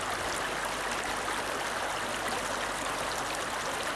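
Shallow stream running over rocks and gravel, a steady rushing babble.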